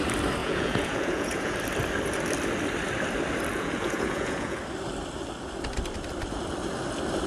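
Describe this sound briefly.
Water pouring steadily from drainage pipes into a concrete irrigation canal.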